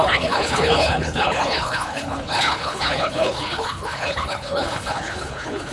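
Several people talking at once: an agitated crowd's overlapping chatter, with no single voice clear.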